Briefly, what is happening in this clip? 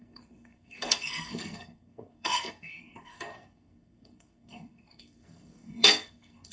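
A metal fork clinking and scraping against a ceramic plate while eating: a scatter of separate clinks.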